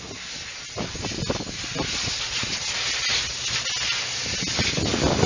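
Steady hiss of a jet from a worker's hose directed into steel rebar mesh, growing louder about one and a half seconds in.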